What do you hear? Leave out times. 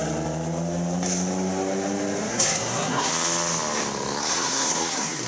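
Engines of several modified cars pulling away one after another on a wet road.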